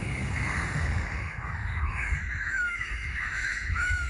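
Many crows cawing together with other birds calling, a dense overlapping chorus over a low steady rumble.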